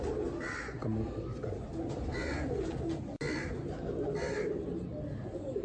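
Domestic pigeons cooing, many low coos overlapping without pause, with brief higher-pitched sounds recurring every second or two.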